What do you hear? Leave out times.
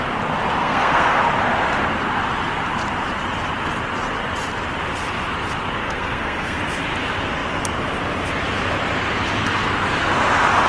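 GE B23-7 and EMD GP9 diesel locomotives approaching, their low engine rumble growing steadily louder.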